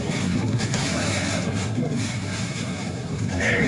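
Strong storm wind buffeting a phone's microphone, a steady low rumble. A voice calls out briefly near the end.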